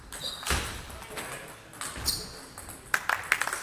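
Table tennis ball bouncing, a quick run of light, sharp clicks about seven a second starting near the end, as the ball is bounced before the serve. A soft thump comes about a second in.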